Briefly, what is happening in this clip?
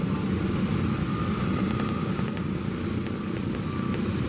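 A Boeing B-17 Flying Fortress taxiing on its four Wright R-1820 Cyclone radial engines: a loud, steady rumble of propeller-driven piston engines.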